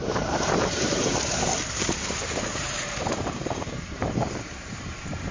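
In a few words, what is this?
car engine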